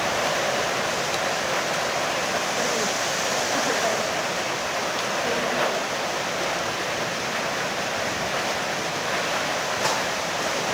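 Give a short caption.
Steady roar of storm wind and driving rain during a violent windstorm, with several brief sharp knocks.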